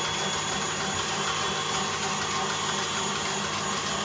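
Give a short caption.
A small motor running steadily, a constant whirring hum that does not change.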